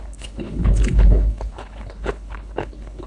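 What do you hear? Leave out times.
Close-miked eating: biting, crunching and chewing, with many small wet mouth clicks.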